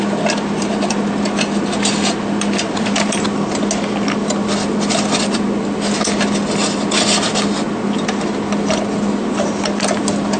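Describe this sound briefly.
Lens of a small solar spotlight being worked and twisted back onto its threaded housing.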